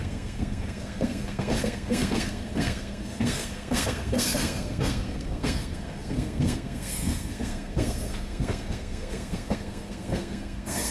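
Express passenger train's coach wheels running over rail joints and points: an irregular run of clacks and knocks over a steady low hum, with two short hisses, one about halfway and one near the end.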